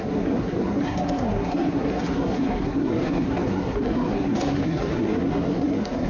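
Tosaden streetcar running, heard from inside the car: a steady rumble of wheels and motors with a faint tone and a few sharp clicks.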